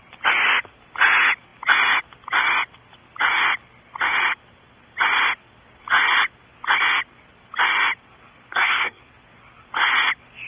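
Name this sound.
owl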